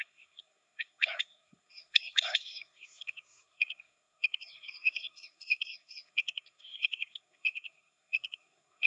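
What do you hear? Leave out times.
Common quail calling.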